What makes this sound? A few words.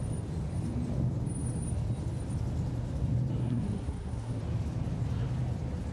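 vehicle engine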